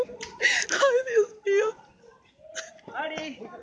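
A woman whimpering in fright, short broken cries with a sharp breath about a second in and a brief lull midway.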